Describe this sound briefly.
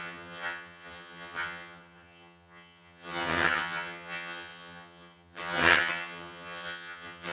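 Stiga table hockey game in play: sharp plastic clacks and rattles in irregular flurries as the rod-mounted players are spun and slid and the puck knocks against players and boards.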